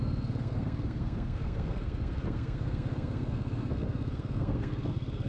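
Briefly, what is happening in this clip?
Royal Enfield Meteor 350's single-cylinder engine running while ridden, heard from on the motorcycle as a steady low pulsing beat. The pulses stand out more clearly in the later part of the clip.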